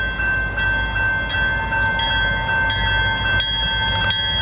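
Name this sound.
crossing bell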